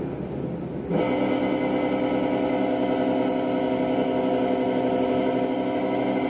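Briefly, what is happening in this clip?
Sanyo top-loading washing machine running its spin cycle, the motor and spinning tub giving a steady mechanical hum.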